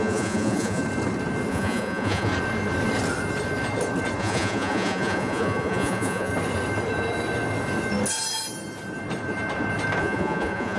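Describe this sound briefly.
Double-stack intermodal container cars rolling past close by, the wheels rumbling on the rails with a steady high-pitched wheel squeal held throughout.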